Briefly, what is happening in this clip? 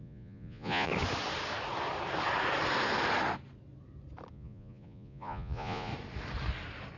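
Handfuls of dry, crumbly red dirt poured onto a loose dirt pile, grains and small clumps pattering and sliding down.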